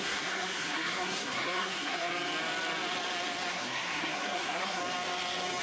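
Several two-stroke motorcycle engines being revved together, their overlapping pitches rising and falling; in the second half one engine holds a steady high rev over the others.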